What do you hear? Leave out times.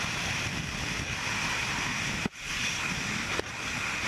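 Freefall wind rushing hard over the camera microphone as a steady loud buffeting, with brief dropouts.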